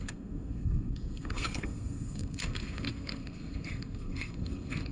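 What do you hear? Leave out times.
Casting and retrieving a lure on a spinning rod and reel: scattered small clicks and ticks from the reel and line handling.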